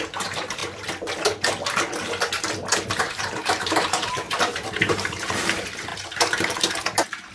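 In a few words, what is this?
pigs eating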